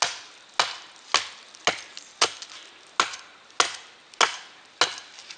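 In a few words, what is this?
wood chopping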